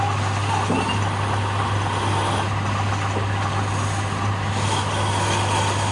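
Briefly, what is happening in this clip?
Wood lathe running with a steady motor hum while a spinning wooden spindle is sanded by hand, abrasive hissing against the turning wood.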